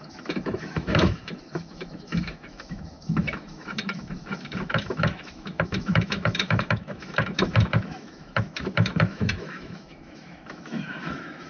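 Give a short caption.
Irregular clicks, taps and knocks of a truck radiator and its fittings being handled and set into place.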